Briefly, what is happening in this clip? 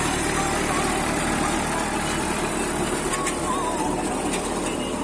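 Massey Ferguson 241 DI tractor's three-cylinder diesel engine running steadily under load, pulling a super seeder that is tilling and sowing the soil.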